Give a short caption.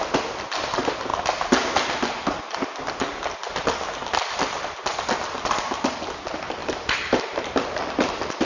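Tap shoes of two dancers striking a plywood board, beating out rapid, dense runs of sharp taps with no steady pause.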